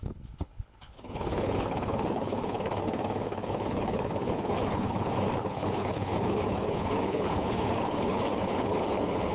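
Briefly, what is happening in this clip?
Helicopter flying overhead with a cargo net slung beneath it.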